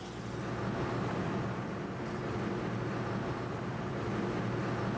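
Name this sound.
car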